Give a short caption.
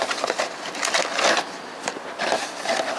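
Cardboard and paper packaging handled as a camera lens box is opened and the lens in its cardboard insert slid out.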